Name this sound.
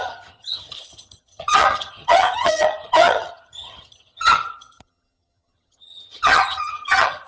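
dog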